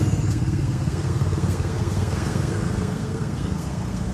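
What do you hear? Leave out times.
Dense road traffic of motorcycles and cars crossing a railway level crossing, with many small engines running together in a steady low rumble that swells and eases.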